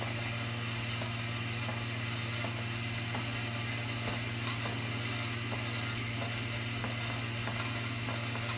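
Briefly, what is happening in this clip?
Vibratory bowl feeder running: a steady low hum from its drive under a continuous rattle and clatter of small metal rings jostling around the bowl's spiral track and along the outlet rail.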